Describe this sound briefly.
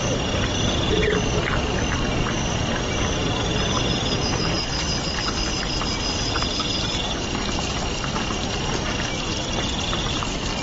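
Night insects chirping in regular, evenly repeating high pulses, with faint scattered clicks and rustles from wild boar foraging at the bait.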